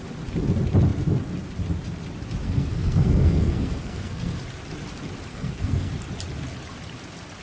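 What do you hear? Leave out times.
Steady rain falling.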